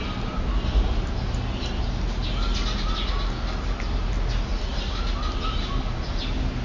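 Short chirping calls every few seconds over a steady low rumble.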